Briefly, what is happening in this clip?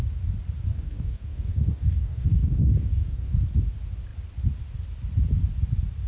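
Wind buffeting a handheld camera's microphone.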